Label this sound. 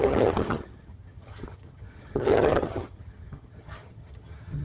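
snow shovel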